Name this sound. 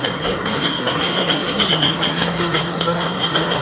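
steam locomotive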